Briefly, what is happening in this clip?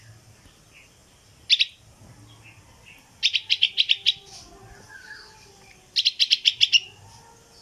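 Yellow-vented bulbul fledgling calling for its parent.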